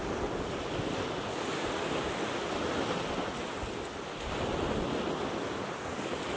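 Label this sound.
ocean waves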